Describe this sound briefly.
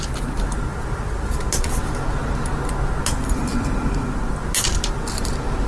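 Small components being handled: irregular sharp clicks and ticks as ceramic disc capacitors are pulled off their paper tape and their wire leads are pushed into a printed circuit board.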